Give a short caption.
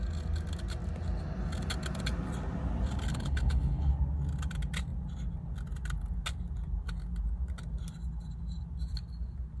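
Folding pocket-knife blade whittling a cedar carving: a run of short, crisp cuts and scrapes as slivers are shaved off the wood, over a low steady rumble.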